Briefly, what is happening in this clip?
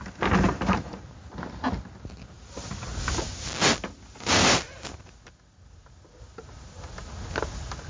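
Handling noise from a small plastic plug-in mini fridge.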